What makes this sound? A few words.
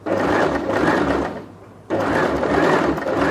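sewing machine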